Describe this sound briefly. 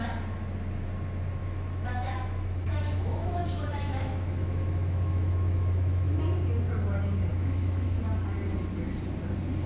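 Steady low hum of the excursion boat's onboard machinery.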